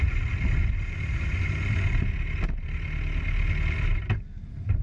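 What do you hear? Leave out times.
Motorcycle engine running at low speed close to the camera, a steady low rumble, settling to idle as the bike comes to a stop.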